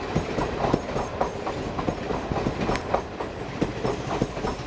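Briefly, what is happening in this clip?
Electric-hauled passenger train coaches passing at close range: a steady rumble with rapid clickety-clack of wheels over rail joints.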